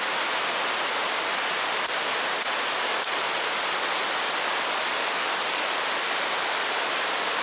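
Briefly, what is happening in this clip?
Steady rain falling, an even hiss, with a few scattered sharp ticks.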